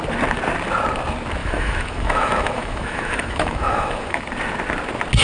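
Mountain bike rolling along a dirt trail: a steady rustling hiss that swells about once a second, then a few sharp clicks and two loud knocks about half a second apart near the end.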